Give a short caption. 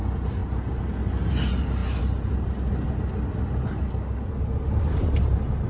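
Tata Magic passenger van driving, heard from inside the cabin: a steady low engine drone with road noise.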